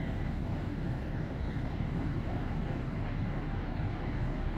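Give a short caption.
Diesel engines of parked fire trucks idling, a steady low rumble.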